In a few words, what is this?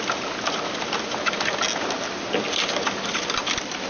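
hand tools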